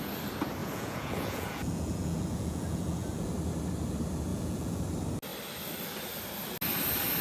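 Aircraft noise on an airport apron, then the steady low drone of an airliner cabin in flight, changing abruptly at each cut. Near the end it gives way to broader outdoor noise with more hiss.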